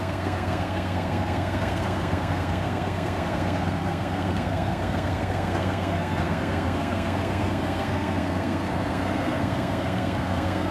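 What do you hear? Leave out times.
Crown Sumo rice combine harvester running steadily while cutting and threshing rice, with a continuous engine and machinery drone.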